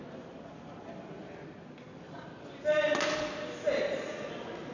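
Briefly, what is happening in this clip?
Badminton rally in an indoor hall.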